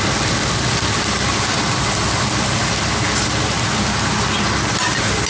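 Shallots, garlic and ginger dry-roasting in a nonstick pan on a gas stove: a steady low rumble with a faint hiss, and a few clicks of a spatula against the pan near the end.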